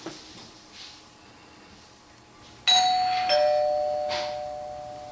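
Two-tone doorbell chime: a higher note then a lower one about half a second later, both ringing on and slowly fading.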